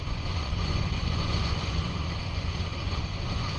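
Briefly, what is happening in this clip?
2005 Harley-Davidson Road King's Twin Cam 88 V-twin running at road speed, a steady low engine note heard from the rider's seat, with wind rushing over the microphone.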